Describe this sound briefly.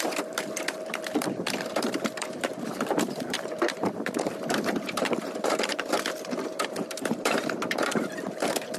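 Split firewood being tossed from a pickup bed onto a pile.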